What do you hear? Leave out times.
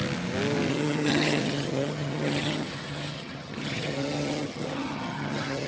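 Several off-road racing motorcycles running at once on a sand course, their engines revving up and down and overlapping.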